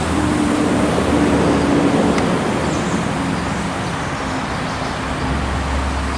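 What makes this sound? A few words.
fire engine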